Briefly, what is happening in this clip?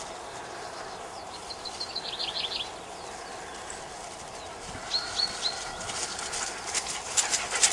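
Groenendael Belgian Shepherd dog panting in quick breaths, with a few short high whines.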